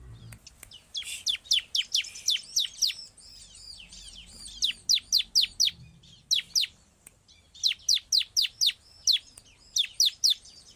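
Bar-winged prinia (ciblek) singing in rapid bursts of sharp, high notes, each slurring quickly downward, in runs of about four to eight notes with short pauses between.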